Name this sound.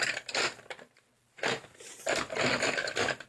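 marker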